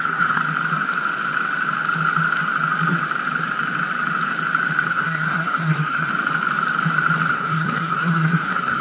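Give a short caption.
Underwater sound picked up through the water by a diving camera: a steady high-pitched hum over a faint hiss.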